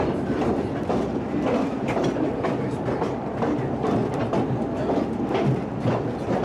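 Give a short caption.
Two-foot narrow-gauge passenger car rolling along the track with a steady rumble, its wheels clicking irregularly over the rail joints, heard from aboard the moving car.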